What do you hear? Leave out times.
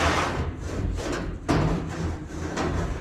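Irregular knocks, thumps and scraping of a laser-cut steel floor panel being handled and set into a pickup cab for a test fit.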